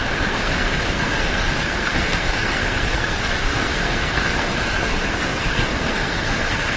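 Steady rush and lap of river current flowing around a small inflatable pontoon boat.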